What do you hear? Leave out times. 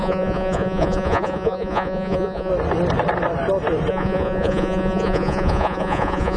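Indistinct, muffled voices of several people talking over one another, too unclear to make out words, over a steady low rumble.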